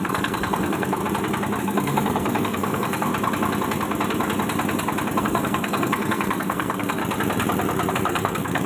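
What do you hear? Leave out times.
A steady mechanical running noise, like an engine or motor-driven machine, with a fast even beat.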